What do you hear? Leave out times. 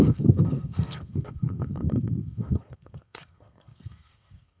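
Close rustling, crackling and handling knocks as a hand works through strawberry leaves and dry pine-straw mulch to pick the berries.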